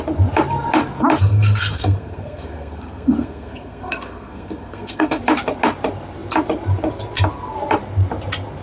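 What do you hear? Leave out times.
Close-up eating sounds of pork hock and bone marrow eaten by hand: irregular wet lip smacks, chewing and sucking clicks, with a low hum that comes and goes.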